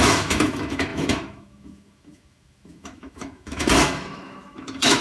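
Metal parts of a Rinnai gas stove being handled: a clattering scrape for about the first second and a half, then two sharp knocks about a second apart near the end.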